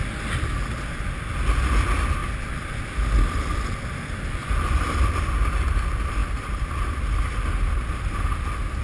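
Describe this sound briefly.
Wind rushing over a GoPro action camera's microphone, mixed with the steady hiss and scrape of a snowboard sliding over groomed snow. The rushing grows stronger late on as speed builds.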